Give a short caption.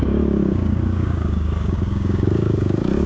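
Enduro dirt bike engine being ridden hard, revving up and dropping back over and over as the throttle opens and closes and the gears change, with scattered knocks and rattles.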